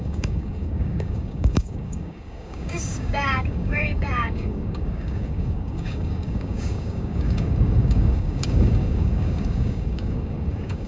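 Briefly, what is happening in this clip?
Steady low rumble heard from inside a vehicle in strong wind.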